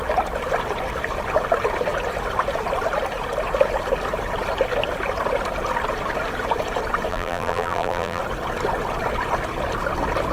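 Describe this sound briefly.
Shallow river water flowing and trickling over stones, heard through a GoPro held underwater, as a steady crackly bubbling.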